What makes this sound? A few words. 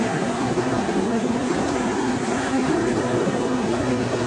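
race car engines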